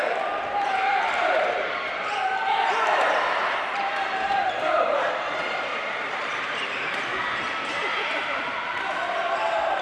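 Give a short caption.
Shouted voices echoing in a large sports hall, rising and falling in short calls, with scattered sharp clicks and smacks throughout.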